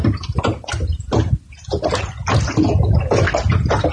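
Sea water slapping and sloshing against the hull of a small wooden outrigger boat drifting in choppy water, in irregular splashes with a low rumble of wind and swell beneath.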